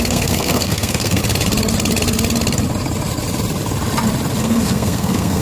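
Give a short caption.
Engine-driven concrete mixer running steadily as it churns a batch.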